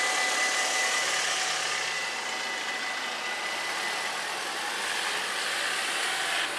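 Level-crossing warning bells ringing as a steady tone while the barriers rise, fading out about three and a half seconds in. Under and after them, a Ford Transit van's engine and tyres as it drives over the crossing close by.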